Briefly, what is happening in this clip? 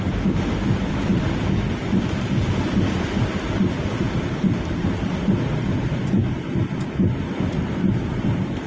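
Heavy rain beating on the roof and windshield of a Daihatsu Gran Max on the move, heard from inside the cabin: a steady, dense hiss with a low rumble underneath.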